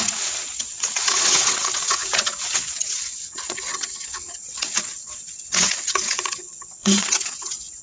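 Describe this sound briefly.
Machete chopping a green bamboo stem.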